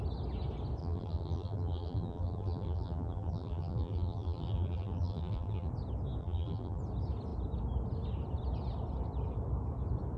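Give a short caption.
Small birds chirping and twittering continuously, many short calls overlapping, over a steady low rumble.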